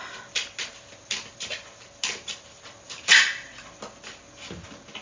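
Playing cards being handled on a table: a scatter of soft clicks and brief slides, with one much louder sharp snap a little past the middle.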